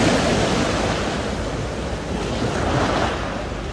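Small sea waves breaking and washing up a coarse pebble beach. The hiss is loudest at the start and fades, then a second wave surges in about two and a half seconds in.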